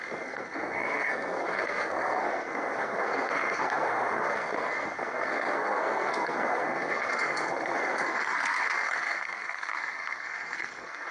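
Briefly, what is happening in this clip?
Riding noise of a mountain bike on a dirt forest singletrack: a steady rush of wind on the microphone and tyres rolling over dirt.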